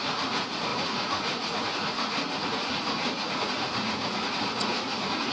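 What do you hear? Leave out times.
Steady background hiss with a faint low hum and no speech.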